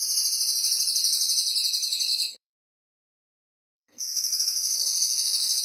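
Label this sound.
crested jay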